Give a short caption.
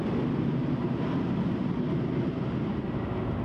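A pair of Class 37 diesel locomotives, each with an English Electric V12 engine, working the test train over a bridge.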